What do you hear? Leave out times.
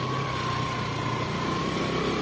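Small petrol scooter engine running steadily while riding over a dirt field, its pitch wavering a little with the throttle.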